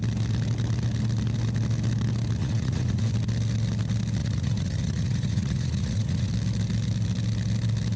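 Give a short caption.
Top Fuel dragster's supercharged nitromethane V8 idling on the starting line, a loud, steady, even note that holds without revving.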